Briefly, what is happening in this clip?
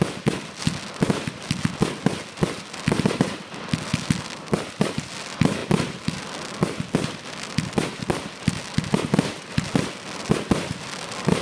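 Professional fireworks display: aerial shells launching and bursting in a rapid, continuous series of bangs and pops with crackling throughout. A few separate bangs come first.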